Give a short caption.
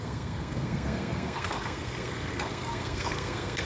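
Oyster fritters deep-frying in a large wok of hot oil, a steady sizzle and bubbling. A metal skimmer and ladle clink against the wok and the batter pot a few times.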